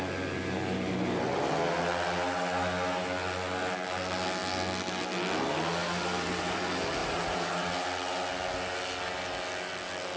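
Several racing 115cc automatic scooters with single-cylinder four-stroke engines running at high revs together, a loud, steady multi-engine drone. The pitch rises about a second in and again around six seconds in as they accelerate.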